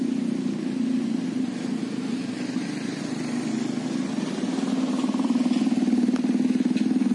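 A small engine running steadily at a constant speed, close and loud, with an even pulsing drone.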